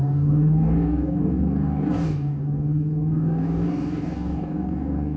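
2011 GMC Sierra's 5.3 L V8 exhaust, with long-tube headers, no catalytic converters and a Magnaflow bullet muffler, running hard under acceleration. The engine note climbs, drops sharply about two seconds in as at a gear change, then holds and climbs again.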